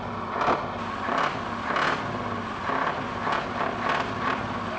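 Scania 143H 500's V8 diesel engine running as the truck rolls slowly in, steady and loud, with a string of short sharp noises over it.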